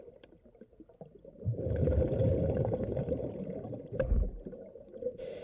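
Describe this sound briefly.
Scuba diver breathing through a regulator underwater.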